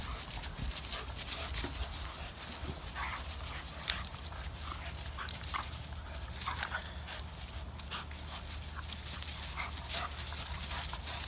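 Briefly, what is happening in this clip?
A Doberman and a black puppy playing tug-of-war over a rope toy: scattered short dog sounds and scuffling on dry grass, over a steady low rumble.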